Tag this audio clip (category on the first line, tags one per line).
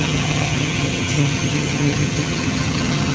Sound effects > Vehicles
motor
vehicle
bus
drive
engine
driving